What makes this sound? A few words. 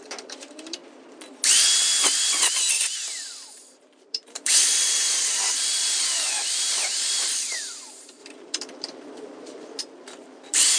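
angle grinder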